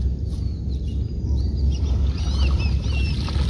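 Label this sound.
cast net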